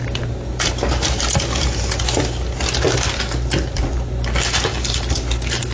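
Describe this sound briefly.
Hands scooping and shifting crushed ice in a metal bowl.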